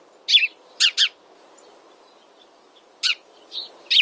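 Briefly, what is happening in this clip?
House sparrow chirping.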